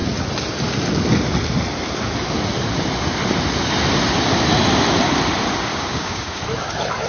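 Ocean surf breaking and washing up onto a sandy beach: a continuous rush that swells to its loudest about halfway through, then eases off.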